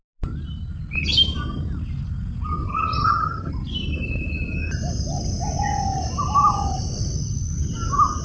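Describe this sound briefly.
Wild birds calling and chirping in short repeated calls over a steady high insect drone.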